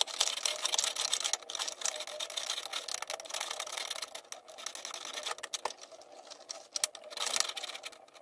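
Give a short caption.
Zucchini being shredded into spaghetti-like strands on a hand-held vegetable grater: soft, uneven scraping with many small clicks.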